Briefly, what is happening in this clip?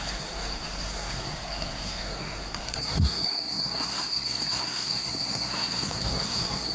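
Insects, crickets or bush-crickets, chirring faintly in a steady high-pitched trill.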